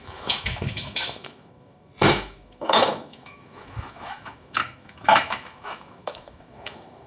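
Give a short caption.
Irregular sharp knocks and clicks from a bicycle tyre and wheel rim being handled while the tyre is fitted onto the wheel.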